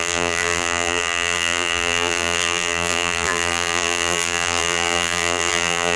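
Hot oil sizzling steadily around a Mangalore bun deep-frying in a pan, with one sharp click about three seconds in.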